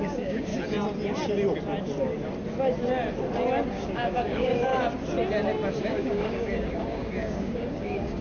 Maastricht, Pays-Bas - Librairy in a church
Boekhandel Dominicanen. A desecrated church is transformed into a vast library and in the apse, to a bar. It's rare enough (and what a decay) to highlight the sound of this kind of place. Walk in the establishment, elsewhere diehard. In 2008, the bookstore was ranked first in the ranking of the ten most beautiful bookstore in the world.